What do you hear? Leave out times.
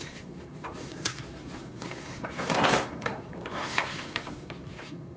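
Large sheets of drawing paper and brown interleaving paper in an artist's portfolio being turned over by hand: a series of rustling swishes.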